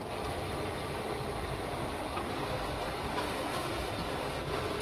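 Steady, dense din of a busy night-market cooking stall, with cooking noise and market bustle blended into one continuous rumble.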